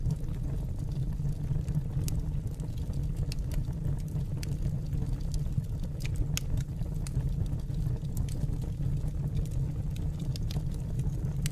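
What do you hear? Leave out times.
Pellet burner flame burning with a steady low rumble and scattered faint crackles.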